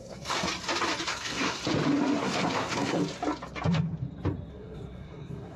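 Rocks and earth dumped from an excavator bucket crash and clatter into a steel tractor trailer: a dense run of impacts for about three seconds, then one last sharp knock.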